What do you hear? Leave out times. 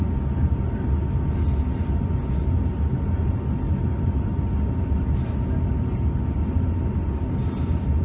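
Steady in-flight cabin noise of a Bombardier CRJ-200 jet.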